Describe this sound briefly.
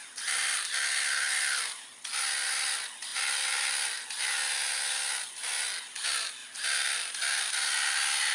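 Hart cordless pressurized cleaner's pump running in start-stop bursts as the trigger is squeezed and released, spraying water onto a car wheel.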